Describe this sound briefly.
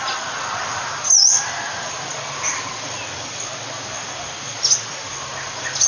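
Outdoor ambience of a steady, evenly pulsing high insect trill.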